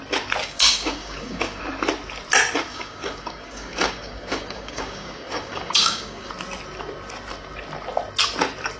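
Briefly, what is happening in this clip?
Close-up chewing and eating sounds of a person eating pounded yam fufu with black soup by hand: irregular sharp mouth smacks and clicks, some loud, scattered throughout with quieter chewing between.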